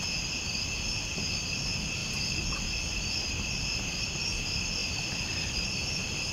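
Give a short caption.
Steady chorus of insects chirring high and shrill without a break, with a few faint light taps.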